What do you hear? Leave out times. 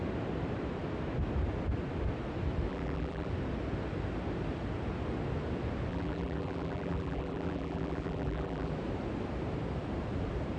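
Water pouring over a low river weir: a steady, even rushing.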